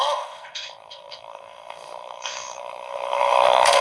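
The battery electric motor of a Schuco Elektro Porsche 917 tin toy car runs with a steady whine that swells over the last second as it is revved up. A few light clicks of handling come early on.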